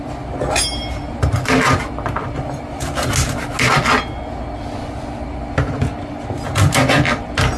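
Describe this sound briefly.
Kitchen knife cutting through asparagus stalks on a plastic cutting board.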